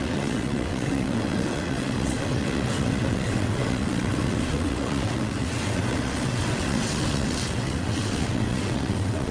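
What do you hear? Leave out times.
A CSX double-stack intermodal freight train rolling past close by, a steady rumble and clatter of wheels on rail.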